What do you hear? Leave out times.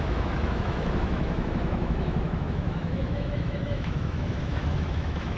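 Steady outdoor traffic rumble.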